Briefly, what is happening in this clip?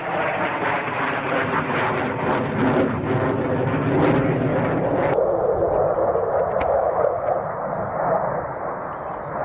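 Military jet aircraft flying past, their engines making loud, continuous jet noise. The tone sweeps slowly as they pass.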